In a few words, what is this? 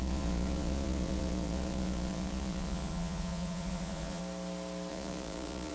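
electrical hum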